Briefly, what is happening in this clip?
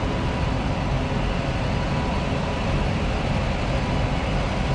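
Indian Railways WAG-9 electric locomotive and its freight wagons rolling slowly past: a steady rumble of wheels on rail with scattered sharp clicks.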